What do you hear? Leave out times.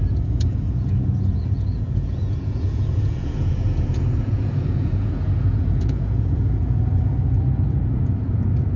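A car driving along city streets: a steady low rumble of engine and road noise.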